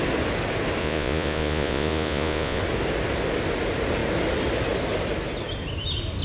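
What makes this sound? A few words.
birds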